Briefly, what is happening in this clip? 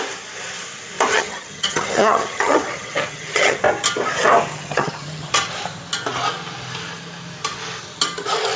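Spatula scraping and knocking against a metal cooking pot in irregular strokes as chopped vegetables are stirred and sautéed in hot oil, over a steady sizzle.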